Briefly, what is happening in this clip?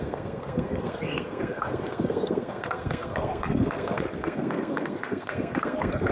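Several men's voices calling out and talking across an open football pitch, overlapping and unintelligible at a distance.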